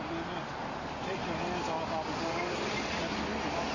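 A person talking over steady street traffic noise.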